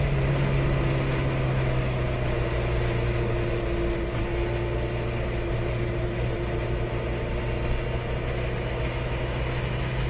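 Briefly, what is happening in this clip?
Sport motorcycle engine running steadily at cruising speed, heard from a camera mounted on the bike, under a constant haze of wind and road noise.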